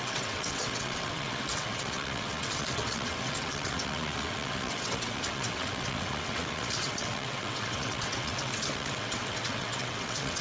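Typing on a computer keyboard: irregular light key clicks, some in quick runs, over a faint steady low hum.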